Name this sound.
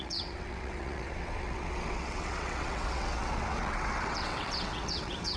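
bird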